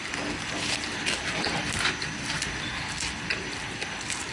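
A person chewing flatbread close to the microphone: irregular soft clicks and mouth smacks, with a sharper click right at the start.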